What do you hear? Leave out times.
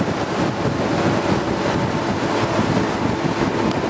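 Steady wind noise rushing over the microphone of a camera moving at road speed, with vehicle engine and road noise underneath.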